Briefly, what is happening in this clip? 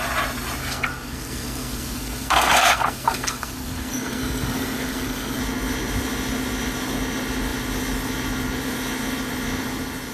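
Small steam locomotive standing with steam up, hissing steadily.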